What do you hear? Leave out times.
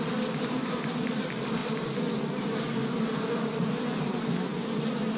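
Many honey bees buzzing at a busy hive entrance as foragers fly in and out: a steady, close hum that swells and fades slightly as bees pass.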